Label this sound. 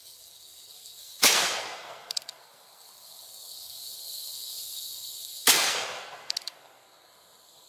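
revolver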